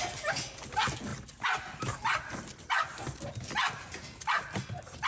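A dog barking in short, high-pitched barks, about eight in a row, evenly spaced under a second apart.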